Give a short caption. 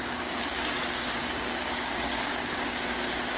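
Tomato-and-pepper sofrito sizzling steadily in a frying pan as raw ground beef goes in and is pushed about with a spatula.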